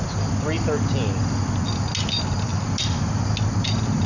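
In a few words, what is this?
winch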